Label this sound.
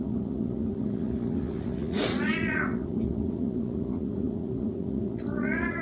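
cat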